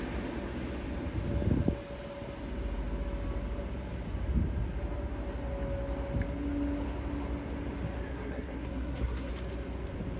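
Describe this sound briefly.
Kobelco SK200 hydraulic excavator's diesel engine running steadily under load as the machine digs mud and swings to load a dump truck, with a low rumble and held tones that shift in pitch as it works.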